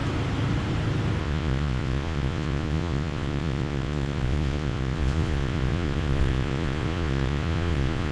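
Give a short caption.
Cabin noise of a New Flyer XDE60 diesel-electric hybrid articulated bus under way.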